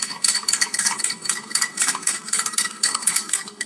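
A utensil stirring cornstarch and water into a slurry, clinking rapidly against the inside of a small dish: a quick, even run of light clicks, several a second.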